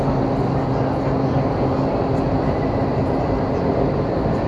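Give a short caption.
Vertical wind tunnel running steadily: a loud, even rush of air over a low, constant fan hum.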